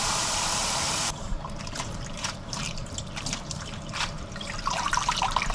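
Tap water pouring onto blanched scallions in a plastic basin, cooling them, stops suddenly about a second in. Then a hand swishes the scallions through the basin water with irregular sloshing and splashing, busier near the end.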